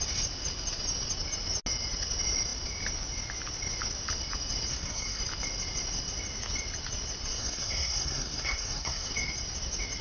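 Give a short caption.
Night insect chorus, mainly crickets: a steady high trill with a fainter steady tone beneath it and short chirps repeating lower down, plus scattered faint ticks.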